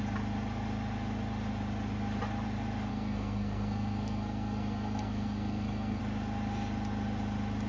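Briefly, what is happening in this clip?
A steady low machine hum, with a few short sharp clicks.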